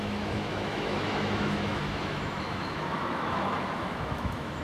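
A motor vehicle going by, a low engine hum with road noise that swells about one and a half seconds in and then eases off.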